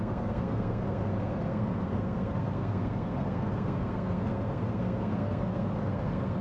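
Steady, loud drone of a moored container ship's onboard machinery, with several steady hum tones over an even rush of noise.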